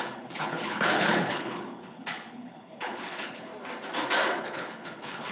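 Irregular knocks and clatter from a sheet-metal washing-machine cabinet as its parts are handled and fastened by hand. The loudest knock comes a little over half a second in.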